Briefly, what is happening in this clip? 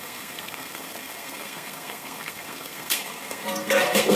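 Curry simmering in a wide pan on a gas stove, a steady hiss and bubbling.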